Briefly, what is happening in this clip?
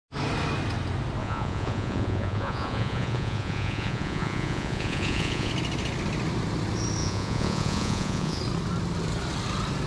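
Street traffic: motorcycle and tricycle engines running with a steady low rumble.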